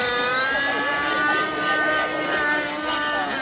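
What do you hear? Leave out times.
Velocity 50 N2 model helicopter in flight: its Redline 56 glow-fuel engine and rotor blades run steadily while the pitch bends up and down with the manoeuvres.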